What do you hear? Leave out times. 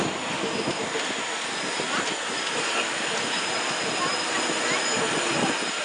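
Ride noise from inside a moving open-sided tour tram.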